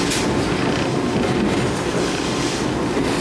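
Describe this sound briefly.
Interior running noise of a JR West 113 series electric train pulling slowly into a station.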